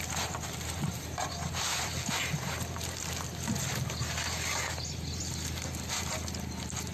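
Hand kneading and squeezing wet chilli masala paste on a banana leaf: faint, irregular squelches and pats.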